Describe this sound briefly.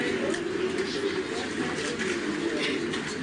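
Low, indistinct chatter of several voices in a room, with frequent short, sharp clicks.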